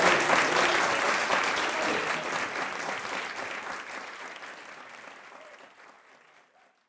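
Audience applauding, a dense patter of many hands clapping, gradually fading out to silence near the end.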